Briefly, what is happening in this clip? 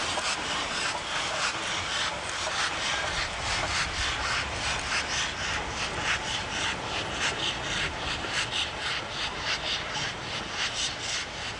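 Steam locomotive working along, with a steady, rapid rhythm of exhaust beats.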